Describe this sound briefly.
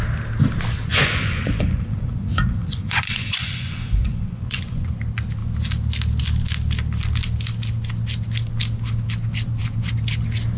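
A hammer striking a bearing race and seal driver to drive an old oil seal out of the cast-iron PTO housing of an International Harvester 1066 tractor. Light metallic clicking comes first.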